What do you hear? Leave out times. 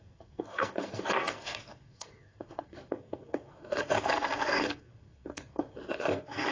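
Snap-off blade craft knife (radium cutter) cutting through a cardboard box, in bursts of quick scraping strokes separated by short pauses.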